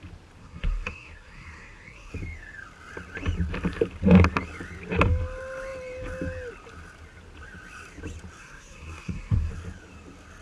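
Water splashing and lapping against a plastic fishing kayak's hull, with knocks and thumps from the angler working the rod, loudest about three and a half to five seconds in. A brief steady whine sounds in the middle.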